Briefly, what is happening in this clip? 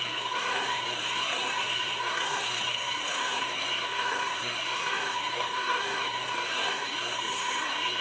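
Electric motor and hydraulic pump of a shop press running steadily with a hum.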